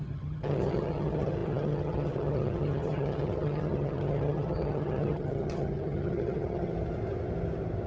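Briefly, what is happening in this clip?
Cabin noise inside a RapidX (Namo Bharat) rapid-transit train.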